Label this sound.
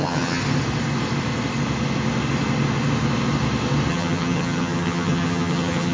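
band saw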